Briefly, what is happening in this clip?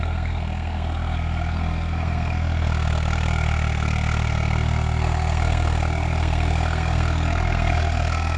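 Eicher diesel tractor engine running steadily as the tractor ploughs through wet mud, with only slight rises and falls in level.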